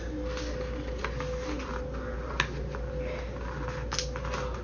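Paper rustling and a few light clicks as hands handle and press flat the pages of a CD album's photobook.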